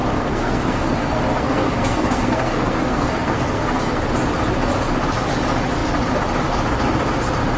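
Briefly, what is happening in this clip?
Steady background noise of a biology lab: a constant, even rush with a few faint ticks.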